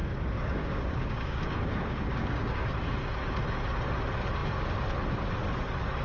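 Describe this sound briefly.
A heavy engine running steadily.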